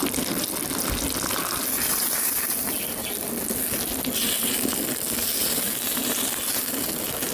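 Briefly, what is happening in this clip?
Slices of meat sizzling in oil on a hot flat stone over a wood fire, a steady frying hiss.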